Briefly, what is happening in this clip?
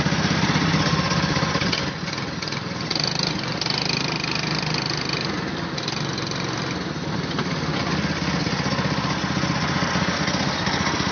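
Small 7 hp Princess Auto single-cylinder four-stroke engine in a snowmobile, pull-started on its recoil rope: it catches at once and runs steadily, its speed easing up and down a little.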